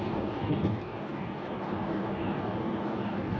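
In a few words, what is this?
car interior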